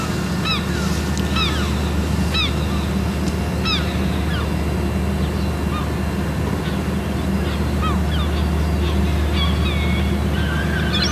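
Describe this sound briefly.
Low, steady machinery drone from the Azamara Pursuit cruise ship moving slowly past.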